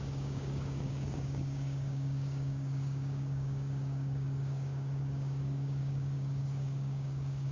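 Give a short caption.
Jet ski engine running steadily at cruising speed.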